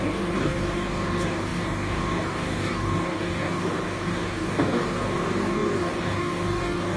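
Steady running hum of a melamine lamination hot press line, several held tones over a low drone, with a few brief sharp clicks and knocks, the loudest about four and a half seconds in.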